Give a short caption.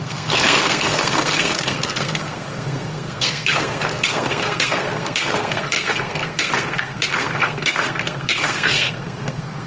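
Metal spatula and fork scraping and clattering against a cast-iron gamasot cauldron as sweet sauce is stirred and fried chicken is tossed in it.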